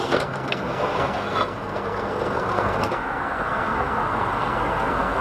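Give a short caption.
Benchtop drill press running with a steady motor hum while its deburring bit scrapes the edges of drilled holes in a steel plate.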